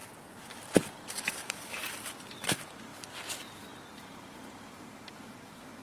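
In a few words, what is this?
baton striking stone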